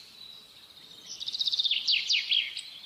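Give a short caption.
Songbird singing.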